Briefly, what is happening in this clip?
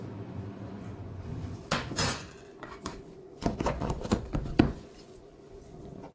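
Spoon and plastic tub of powdered chicken bouillon being handled, scooping powder and tapping it into a ceramic bowl.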